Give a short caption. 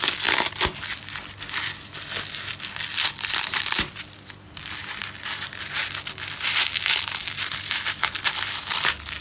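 A soapy natural car sponge being squeezed and torn apart by hand: irregular crackling, tearing sounds in bursts, with several sharp snaps.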